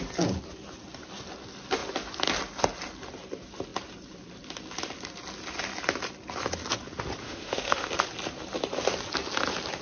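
Thick plastic bubble wrap being handled and pulled open by hand, crinkling with many irregular sharp crackles.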